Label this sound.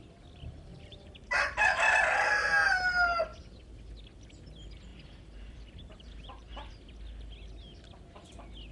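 chickens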